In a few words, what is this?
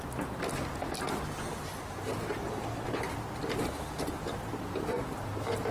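solar panel stand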